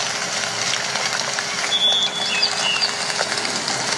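Steady crackling hiss in the background, with a faint held low tone under it and a few faint high chirps about two to three seconds in.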